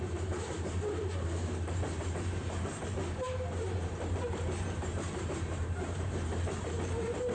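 Freight train of covered hopper cars rolling past, steady wheel and rail noise with the clickety-clack of wheels over rail joints.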